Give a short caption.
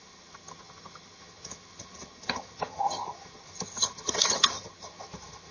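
Computer keyboard typing: single key presses and short runs of keys, faint.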